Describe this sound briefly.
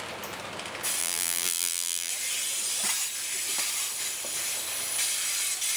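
Amtrak Superliner passenger cars rolling past and away as the train leaves the station, their low rumble fading as the last car clears.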